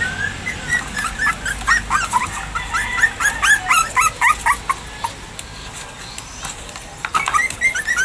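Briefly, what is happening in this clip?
Young puppies whimpering.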